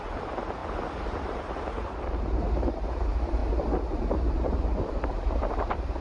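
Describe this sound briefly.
Ferry's engines drone low with a steady hum inside the ship.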